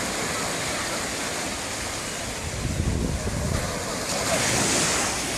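Small waves breaking and washing up onto the sand at the water's edge, surging louder about three seconds in and again about five seconds in.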